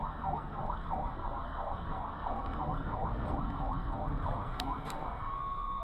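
Ambulance siren sounding from the ambulance itself, a rapid rising-and-falling yelp of about three sweeps a second, which switches about five and a half seconds in to a two-tone hi-lo, alternating a higher and a lower note.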